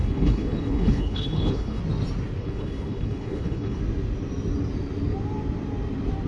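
Passenger train coach rolling along a station platform as it pulls in to its destination: a steady low rumble of wheels on rail, with a few faint short high-pitched notes about a second in.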